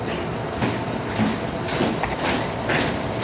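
Homemade homopolar motor: a bent copper wire spinning on an AA battery over a rare earth magnet, its lower end scratching and clicking irregularly as it rubs around the magnet.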